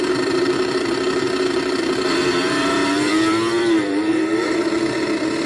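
MotoGP racing motorcycle engines running loud at steady, raised revs through open exhausts on bikes held stationary. About four seconds in the revs dip briefly and rise again.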